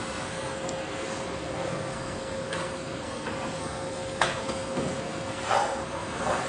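Canister vacuum cleaner running steadily with a constant motor hum as its floor nozzle is pushed over carpet. A sharp knock comes about four seconds in, and two softer bumps follow near the end.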